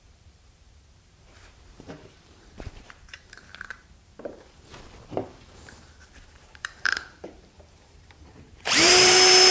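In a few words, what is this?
cordless drill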